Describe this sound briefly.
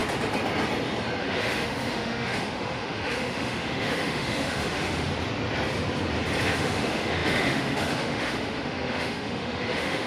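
Double-stack intermodal freight train's well cars passing at speed: a steady roar of steel wheels on rail with a clatter of wheel clicks and intermittent high-pitched wheel squeal.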